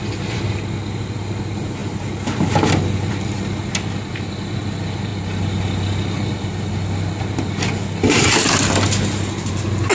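Cat scrambling down off a snow-covered car, its paws scraping and sliding on the frosted windshield: a short crisp scrape about eight seconds in and a louder one near the end, over a faint steady low hum.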